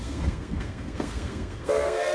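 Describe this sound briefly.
Passenger train running behind a steam locomotive, a steady rumble with wheel clicks over the rail joints.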